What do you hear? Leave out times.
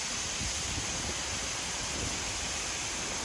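Steady rushing noise heard from a moving train carriage: air streaming past the open window and over the microphone along with the train's running noise.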